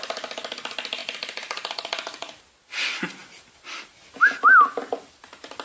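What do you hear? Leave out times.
A cockatiel pecking rapidly at the keys of a small toy laptop.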